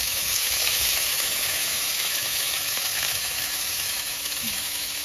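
Green beans and bell peppers sizzling in hot oil in a frying pan, the hiss starting suddenly as the beans go in and running on as the vegetables are stirred. It is loudest about half a second in and eases slightly after.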